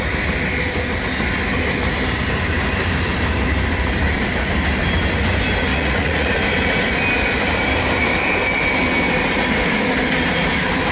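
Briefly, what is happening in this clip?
Freight cars of a mixed freight train (gondolas, covered hoppers and boxcars) rolling steadily past at speed, their steel wheels running on the rails. A deep rumble carries through, and a thin steady ringing tone sits over it.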